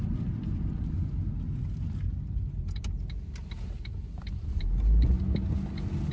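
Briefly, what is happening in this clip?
Steady low road and engine rumble heard from inside a moving car.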